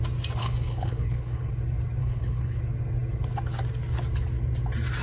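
A steady low background hum, with light rustles and clicks from a paper book being handled.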